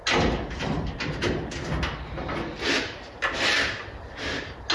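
Hood latch bar being worked down behind a car's grill assembly: metal parts scraping and clunking in irregular bursts, with a sharp click near the end.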